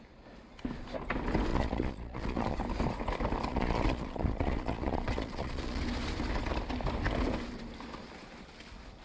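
Mountain bike rattling and knocking over rock slabs and rough trail, with a low rumble of wind on the microphone. It gets louder about half a second in as the ride gets rougher, and eases off near the end.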